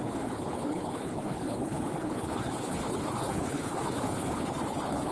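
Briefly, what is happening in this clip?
Steady drone of fishing boat engines running under the continuous wash of breaking surf.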